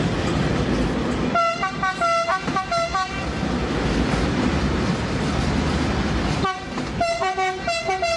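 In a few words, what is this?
freight train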